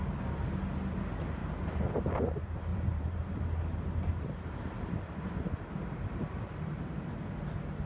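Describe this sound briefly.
V/Line passenger train rolling past and pulling away from the platform, with a low steady drone and wind noise on the microphone.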